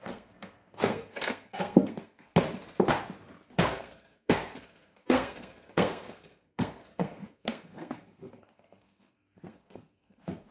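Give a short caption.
Red hard-shell suitcase flexing under heeled leather boots as someone stands and shifts their weight on it to crush it: an irregular run of knocks and thuds from the shell and heels, with creaking and crackling in between.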